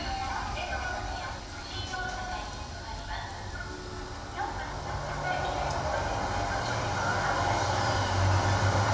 berlin, lychener straße: ausland - the city, the country & me: udo noll performs -surfing the gray line-
udo noll performs -surfing the gray line- during the evening -fields of sound, fields of light- curated by peter cusack
the city, the country & me: february 6, 2015
Berlin, Germany, 6 February 2015, 22:17